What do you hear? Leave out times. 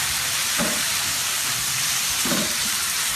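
Chicken pieces sizzling steadily in hot oil in a nonstick frying pan, with a few short scrapes as a silicone spatula stirs them around the pan.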